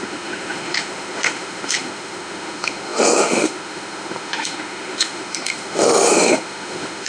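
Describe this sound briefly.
Close-up chewing and wet mouth clicks of a person eating chowmein noodles and momo dumplings.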